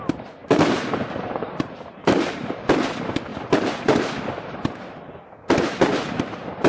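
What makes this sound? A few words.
fireworks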